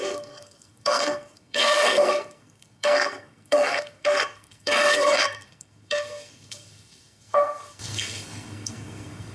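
Scrambled eggs being scraped out of a frying pan onto a plate in about ten short scraping strokes, each with a faint ring from the pan. Near the end the scraping stops and only a quiet room hum remains.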